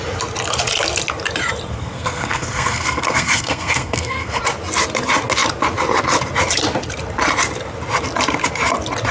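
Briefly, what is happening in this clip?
A plastic packet crinkling and crackling as rice is tipped from it into a pot of boiling sugarcane juice: quick irregular crackles coming in clusters with quieter gaps between them.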